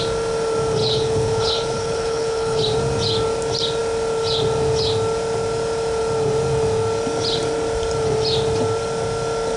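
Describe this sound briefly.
Small birds chirping in short, high, repeated calls over a steady machine hum.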